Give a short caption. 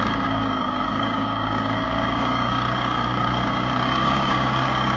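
ATV engine running steadily while the quad rides along a dirt trail, its pitch shifting slightly now and then.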